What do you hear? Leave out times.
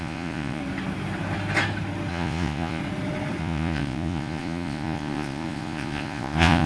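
Komatsu hydraulic excavator's diesel engine running steadily under load with a hydraulic whine, its pitch shifting as the arm works.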